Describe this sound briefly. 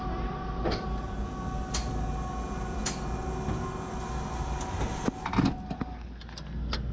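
Metal clanks and knocks in a truck's cargo box as the pallet load is secured with a cargo bar and ratchet straps in the wall tracks, over a low steady rumble.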